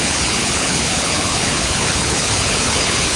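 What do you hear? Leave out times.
Steady rushing roar of the Tirathgarh waterfall in full monsoon flow.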